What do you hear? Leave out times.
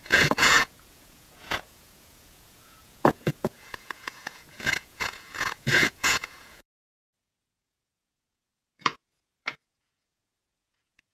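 Small Japanese hand plane taking quick short shaving strokes along the edge of a wooden box side, the joint being trimmed for a hidden dovetail.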